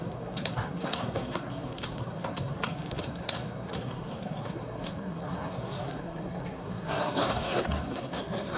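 Close-miked eating of boiled half-hatched chicken eggs (huozhuzi): moist chewing with many small clicks and crackles of eggshell being peeled, over a low steady hum. A louder rustle comes about six and a half seconds in.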